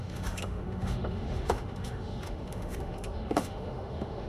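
Chef's knife chopping cooked chicken on a bamboo cutting board: a few irregular knocks of the blade against the wood, the clearest about one and a half seconds in and again near the end.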